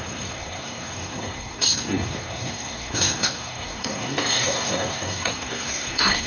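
Peeled taro root pieces being added to a stainless steel pan of frying masala and stirred with a metal slotted spoon: a steady sizzle, with about six sharp clinks of the spoon against the pan.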